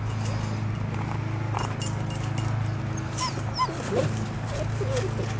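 Puppies whimpering, with a few short high-pitched yips in the second half, over a steady low hum.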